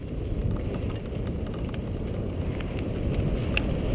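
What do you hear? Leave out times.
Mountain bike rolling fast down a dry dirt and rock singletrack: wind rumble on the camera microphone mixed with tyre noise on the dirt, growing louder as speed picks up, with a few sharp clicks and knocks from the bike over rocks.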